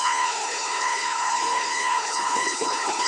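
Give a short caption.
String trimmer motor running at speed with a steady whine.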